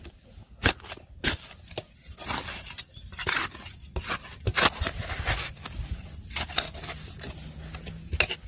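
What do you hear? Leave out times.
Metal digging tool chopping and scraping into dry, crumbly soil: irregular crunching and scraping strokes, each short and sharp, as a hole is dug out.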